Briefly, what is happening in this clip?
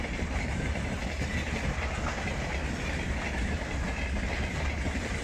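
Freight train of tank wagons and open wagons rolling past close by: a steady noise of wagon wheels running on the rails.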